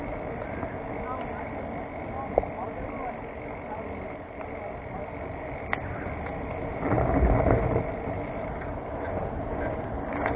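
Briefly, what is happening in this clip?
BMX bike rolling along a concrete path, its tyre noise under wind buffeting the microphone.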